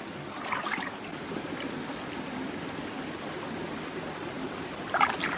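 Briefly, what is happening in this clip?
Shallow stream trickling steadily over stones.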